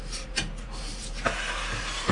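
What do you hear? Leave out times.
Chef's knife mincing garlic on a wooden cutting board.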